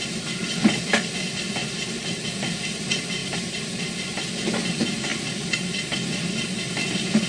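Live-steam model plant (Stuart Twin Victoria engine and HB6 boiler) under steam, giving a faint steady hiss, with a few sharp ticks, two about half a second in and two near the end.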